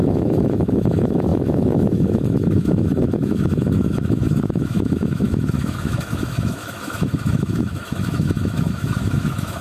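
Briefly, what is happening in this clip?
Engine-driven water pump running steadily.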